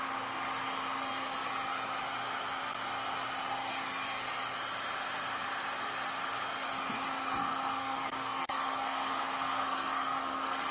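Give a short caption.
Electric heat gun running steadily, its fan blowing hot air across wet epoxy resin with a steady motor hum underneath.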